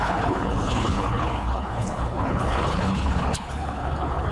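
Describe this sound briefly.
Steady low engine rumble from a nearby motor vehicle.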